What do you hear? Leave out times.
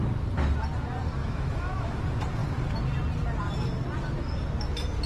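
Busy street traffic: vehicle engines running with a steady low rumble as vehicles pass, a short horn toot, and people talking indistinctly nearby.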